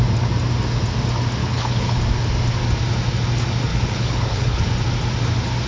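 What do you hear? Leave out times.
Steady workshop background noise: a constant low hum under an even hiss, with no distinct tool strikes.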